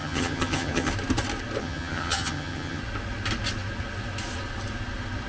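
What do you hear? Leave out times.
Vegetable prep on a cutting board.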